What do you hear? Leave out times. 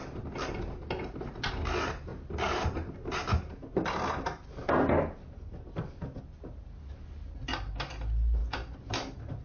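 Hand work on a push reel lawn mower's metal parts on a wooden workbench: irregular clicks and taps with short scraping rubs as parts are handled and a screwdriver is worked.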